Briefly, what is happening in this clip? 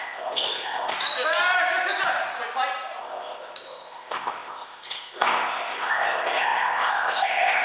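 Indoor volleyball rally: players' shouts and calls echoing in a gym, with a few sharp slaps of hands and arms striking the ball.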